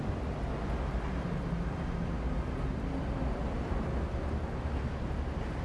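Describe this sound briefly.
Steady outdoor city background noise, an even traffic-like rush and hiss, with a few faint clicks.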